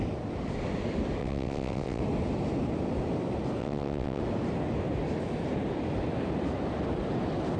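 Ocean surf breaking and washing through the shallows close by: a steady rush of water that grows a little louder about half a second in.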